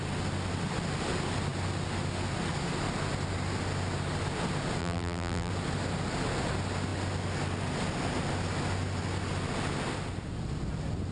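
A passenger boat's engine droning steadily under way, with the churning wake rushing and wind buffeting the microphone. Near the end the rushing hiss falls away and the low engine hum carries on.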